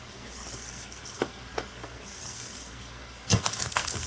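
Two faint clicks of the turntable's tonearm cueing mechanism, then about three and a half seconds in the stylus lands on the vinyl record with a thump through the speakers. The record's surface crackle follows.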